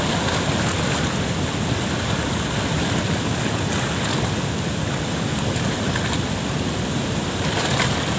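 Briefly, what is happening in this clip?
Steady rush of water pouring through a dam's sluice gates and churning over a rocky riverbed.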